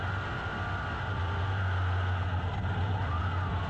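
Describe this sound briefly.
Onboard sound of a dirt-track open-wheel race car's engine under racing throttle.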